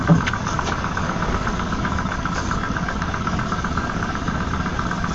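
Boat motor running steadily at low speed, with a short click about a third of a second in.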